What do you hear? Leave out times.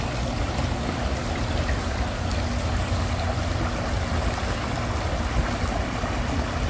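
Water of a shallow woodland creek running over a low line of rocks: a steady rush of moving water, with a low rumble underneath.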